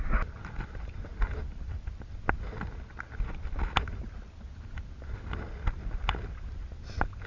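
Sea kayak paddle strokes: the blade dipping into and pulling through calm water, with soft splashes and sharp drips falling from the blade, over a steady low rumble. The loudest splash comes at the very start.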